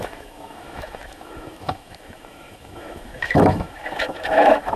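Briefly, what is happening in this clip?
Footsteps crunching through snow and brush, with branches rustling and brushing past.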